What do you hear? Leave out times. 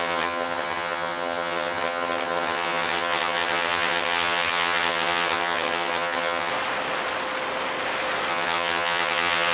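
Propeller aircraft's motor running at a steady pitch in flight, under a loud rush of airflow over the onboard camera that swells and eases a few times.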